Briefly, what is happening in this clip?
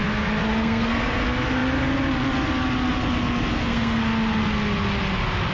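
1987 Suzuki GSX-R1100's oil-cooled inline-four running on the move.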